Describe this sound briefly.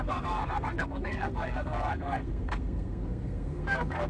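Steady low rumble of road and engine noise inside a Honda Freed's cabin while driving at speed.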